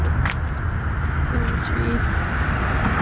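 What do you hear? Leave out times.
A car passing on the road.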